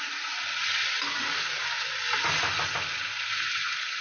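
Jackfruit pieces sizzling steadily in hot oil and onion-tomato masala in a kadhai, with a spatula stirring and scraping against the pan a few times, about a second in and again midway.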